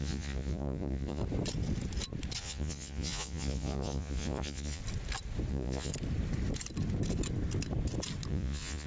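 A small hand trowel scraping and clinking among loose mussel and oyster shells and stones under a barnacle-crusted rock, in many short sharp clicks and rattles. Wind buffets the microphone with a steady low rumble.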